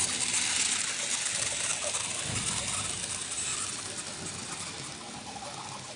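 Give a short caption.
N-gauge model of a 103-series electric train running along its track, a steady rattling hiss of wheels and small motor.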